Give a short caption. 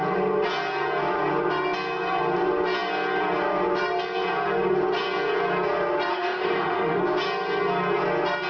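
Full peal of four swinging church bells tuned D, D-sharp, F and G, ringing together in an unbroken run of overlapping strokes over a steady ringing hum. The swing of the two largest bells has been balanced by a bell technician.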